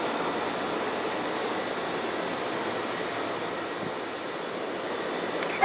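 Steady rushing city noise, something like a passing train, fills a pause in the church bells; the bells strike again right at the end.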